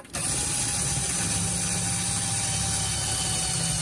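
Cordless drill running steadily under load, boring a hole through the mower's metal. It starts suddenly about half a second in and stops just before the end.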